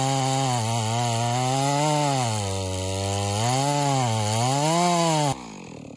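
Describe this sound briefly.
Stihl MS462 two-stroke chainsaw, its square-ground chain ripping lengthwise along the grain of a white fir log. The engine pitch rises and falls over and over as the chain digs in and frees.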